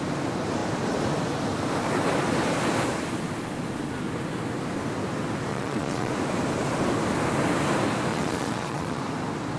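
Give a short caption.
Ocean surf breaking on a sandy beach.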